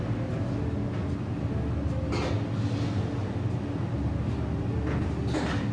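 A sheet pan being slid into a wall oven and the oven door being shut: two soft knocks, about two seconds in and near the end, over a steady low hum.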